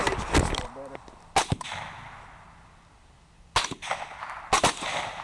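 Gunshots from two hunters shooting at a charging wild boar. They come in irregular groups: several close together in the first two seconds, then more about four and five seconds in, each sharp crack followed by a short echo.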